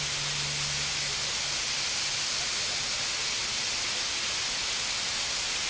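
Multnomah Falls, a tall two-tiered waterfall, rushing as a steady, even hiss of falling water. A low hum underneath fades out about two seconds in.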